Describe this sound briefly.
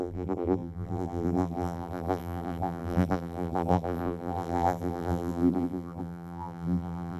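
Fajar Utama Yogyakarta passenger train running along the track, heard from inside its rear vestibule: a steady rumble of wheels on rail with frequent irregular knocks and rattles from the coach.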